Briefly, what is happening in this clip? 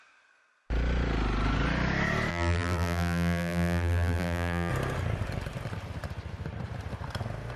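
Honda CRF250L's single-cylinder engine running as the bike rides over a gravel track, with tyre and scraping noise from the loose surface.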